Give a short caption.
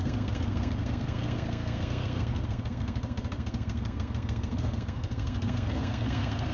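Yamaha Raptor 700R ATV's single-cylinder engine, fitted with an aftermarket Monster exhaust, running and revving as the quad rides a dirt trail.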